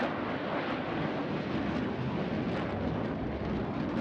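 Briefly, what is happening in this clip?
Eurofighter Typhoon's twin Eurojet EJ200 turbofans in afterburner as the jet climbs and turns: a loud, steady jet roar with a ragged crackle.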